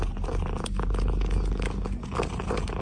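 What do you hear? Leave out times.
Domestic cat purring continuously, a low rough rumble.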